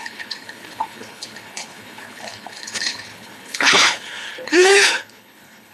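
Two loud breathy bursts from a man's mouth and nose, a little over three and a half and about four and a half seconds in, the second ending in a short voiced 'haa'. Faint clicks of tableware sound between them.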